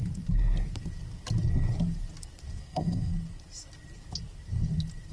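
Water sloshing and lapping against the hull of a small fishing boat, in irregular low surges. Scattered light clicks come from the longline and its hooks being handled at the wooden line box.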